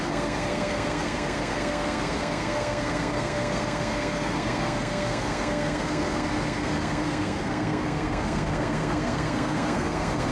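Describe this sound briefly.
A diesel train running, with a steady engine hum over broad rumble.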